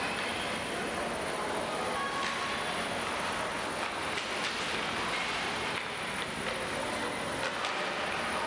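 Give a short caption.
Ice rink sound during hockey play: a steady wash of skates scraping and carving the ice, with faint players' calls mixed in, in a large hard-walled arena.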